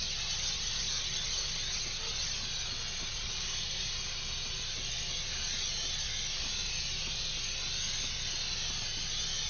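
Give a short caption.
Aerosol hairspray can spraying in one long, steady hiss as it is swept back and forth over a sheet of paper.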